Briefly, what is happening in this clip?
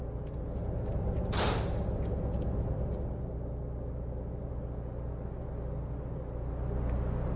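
Chevrolet SUV's engine running steadily as the car pulls in and idles, with a few short sharp knocks along the way.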